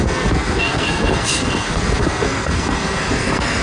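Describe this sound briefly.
Steady road and wind noise from a moving car.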